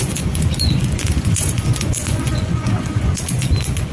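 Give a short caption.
Wood campfire crackling: burning logs giving off frequent irregular sharp pops and snaps over a low steady background.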